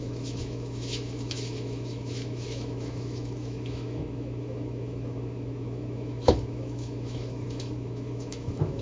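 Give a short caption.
A spatula stirring thick, freshly gelled hot process soap in a stainless steel pot as baking soda is worked in, with soft scraping ticks and three sharp knocks against the pot.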